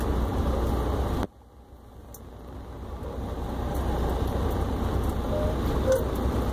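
Steady low rumble of the truck's running engine and road noise heard inside the cab, with a light hiss above it. It cuts out suddenly a little under one and a half seconds in and fades back up over the next few seconds.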